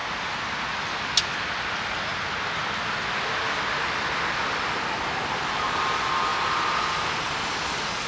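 Steady vehicle road noise: a continuous rushing hiss with no distinct events.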